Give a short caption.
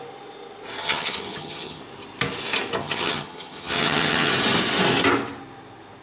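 Metal baking tray clattering as it is picked up and handled.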